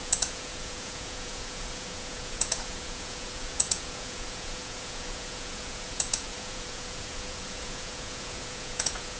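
Sparse, sharp computer clicks, about six spread over the stretch, as the debugger is stepped through and the browser page is refreshed, over faint room hiss and a thin steady hum.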